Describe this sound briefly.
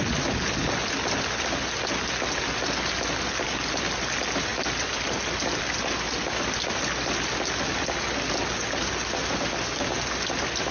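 Rain falling steadily, a dense patter of drops.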